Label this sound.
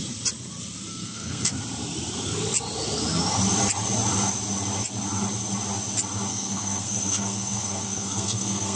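paper machine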